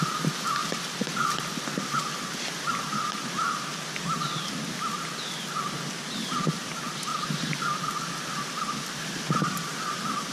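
Outdoor wet-garden ambience: a continuous run of short, rough animal calls repeating over and over, with a few higher falling chirps about halfway through. Scattered sharp taps throughout, and a louder knock near the end.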